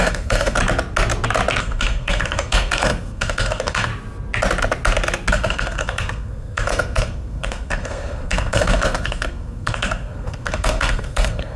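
Logitech G413 mechanical keyboard being typed on: quick flurries of key clicks with brief pauses between bursts, as code is entered.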